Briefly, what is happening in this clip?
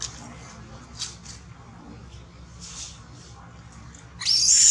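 Baby macaque giving short high squeaks.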